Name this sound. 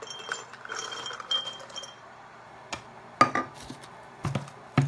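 glass jar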